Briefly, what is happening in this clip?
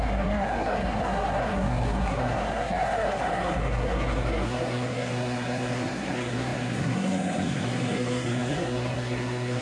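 Backpack leaf blowers and a tractor engine running together.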